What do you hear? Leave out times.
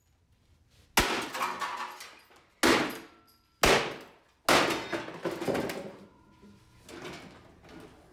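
Sledgehammer smashing a coffee maker: five heavy blows.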